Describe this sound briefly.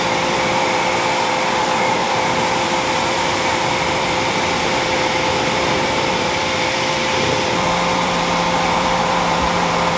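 Pressure washer spraying a car's body.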